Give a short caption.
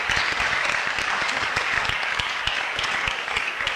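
Audience applauding steadily with dense hand-clapping for a wrestler declared the winner.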